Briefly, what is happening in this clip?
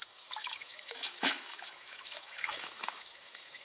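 Water splashing and trickling in a galvanized tub as gutted crucian carp are rinsed by hand.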